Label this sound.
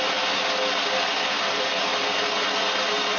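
band saw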